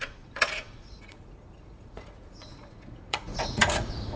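A few sharp metallic clicks and clinks of a wrench and parts being worked on a small motorcycle engine and its exhaust. The loudest come about half a second in and just before the end.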